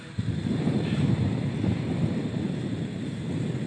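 Wind buffeting the microphone of a moving rider: an uneven low rumble that rises sharply about a third of a second in and then holds.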